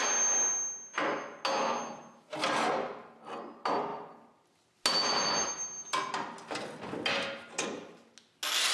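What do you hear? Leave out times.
A small sledgehammer striking a steel bumper bracket on a Willys MB jeep, a long irregular series of blows, each with a high metallic ring that fades.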